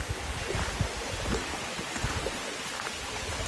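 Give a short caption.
Mountain valley stream running over rocks.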